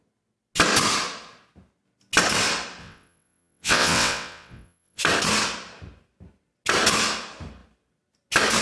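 Pneumatic 18-gauge brad nailer firing six times, about one and a half seconds apart, driving pins into the back edge of faux-wood plank paneling. Each shot is a sharp crack that fades out over most of a second.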